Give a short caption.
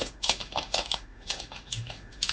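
Plastic seasoning sachets for cup ramen being torn open and crinkled by hand. The rustling and crackling come in two spells.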